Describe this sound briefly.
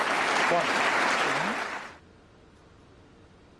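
Snooker shots.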